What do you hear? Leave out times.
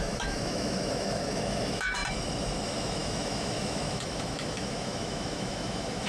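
Light clinks and taps of kitchenware, a few at a time.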